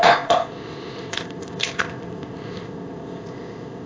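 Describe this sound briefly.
A raw egg being cracked open over a mixing bowl.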